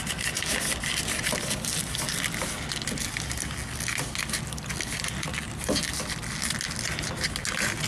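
Corrugated plastic split wire loom crinkling and crackling as hands pry it open and tuck a wire inside. There are irregular small clicks throughout, with a couple of sharper ones near the end.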